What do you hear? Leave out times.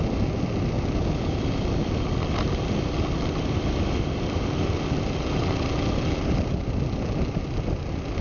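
Moto Guzzi Stelvio motorcycle travelling at a steady cruising speed: a constant rush of wind and road noise with the engine running underneath, loud and without let-up.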